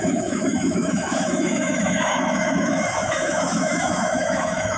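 Fire engine running at a fire scene: a steady mechanical hum with a constant hiss over it, and faint indistinct voices underneath.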